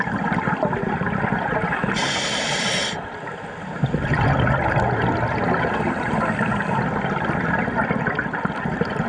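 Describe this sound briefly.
Scuba diver breathing through a regulator, heard underwater.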